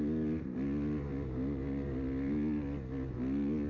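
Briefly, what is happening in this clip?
Off-road vehicle engine being driven hard, its pitch rising and falling, with several brief dips in pitch and loudness.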